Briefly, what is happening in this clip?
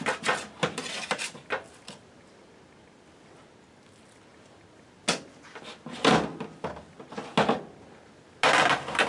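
Metal spatula scraping and clinking against a metal baking sheet while pieces of baked omelet are cut and lifted out. It comes in bursts of scraping with pauses between, and a few sharp clinks.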